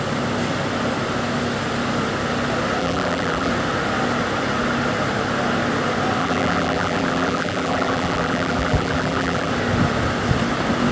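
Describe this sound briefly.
Steady mechanical hum with a constant low tone, like a running fan or ventilation unit.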